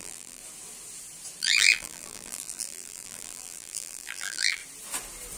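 Cockatiels calling: a few short calls, the loudest about one and a half seconds in and two more close together near the end.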